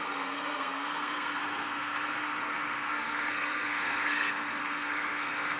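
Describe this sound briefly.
1/14-scale RC hydraulic excavator running, its pump giving a steady hum over a broad hiss, with slight brief dips as the arm works.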